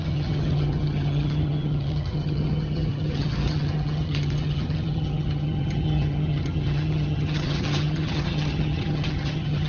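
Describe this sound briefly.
Alexander ALX400-bodied Dennis Trident double-decker bus heard from the upper deck in motion: its diesel engine running steadily.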